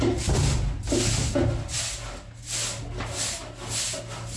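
Rough scraping strokes, coming unevenly about twice a second.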